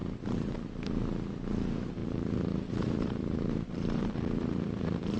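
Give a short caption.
Domestic tabby-and-white cat purring softly at close range.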